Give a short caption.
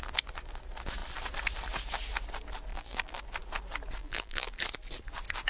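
Rabbit chewing celery leaves and stalks right against a clip-on microphone: fast, crisp crunching and crackling bites.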